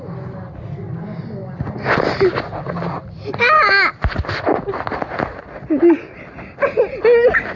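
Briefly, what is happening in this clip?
Young children's high-pitched vocalising, gliding squeals and giggles, in several loud bursts without clear words, with a few sharp knocks in between.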